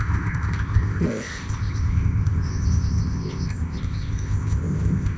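Wind buffeting the microphone in a steady low rumble, with a small bird singing a quick run of repeated chirps about two and a half seconds in.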